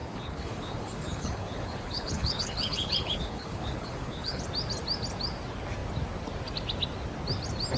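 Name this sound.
bird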